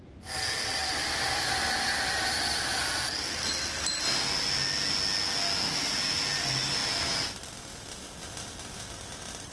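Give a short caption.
A series of short metalworking bursts on a steel tank, each cut off abruptly and replaced by the next: the crackling hiss of MIG welding alternating with an angle grinder's high, wavering whine against steel.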